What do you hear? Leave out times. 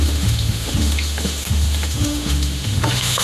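Chopped shrimp sizzling in hot oil in a nonstick frying pan, stirred with a wooden spoon that clicks against the pan.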